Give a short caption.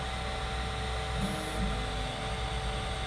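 Formbot Troodon CoreXY 3D printer running its automatic gantry and bed-levelling routine: a steady hum and fan whine.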